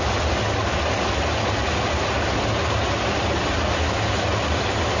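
Rushing water of a rocky mountain stream: a steady hiss with a low rumble beneath it.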